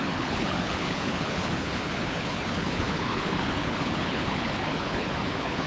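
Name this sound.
rushing water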